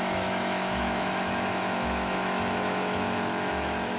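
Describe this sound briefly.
Industrial wood lathe running and cutting a spinning wooden spindle.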